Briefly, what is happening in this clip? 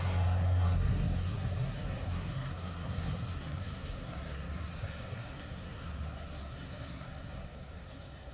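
A motor vehicle passing by.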